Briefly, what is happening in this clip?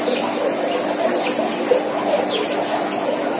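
Birds chirping.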